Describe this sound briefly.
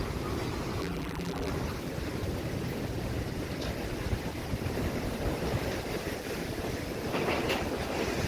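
Dust storm wind blowing hard and buffeting the microphone in gusts, with a few brief clatters.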